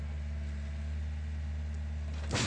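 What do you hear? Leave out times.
Yanmar mini excavator's diesel engine running steadily, with a few sharp knocks as it loads logs onto a wooden trailer.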